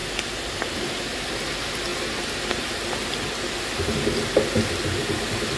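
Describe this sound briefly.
Sesame dough fritters deep-frying in a pan of hot oil: a steady sizzle and hiss, with a few sharp pops and crackles.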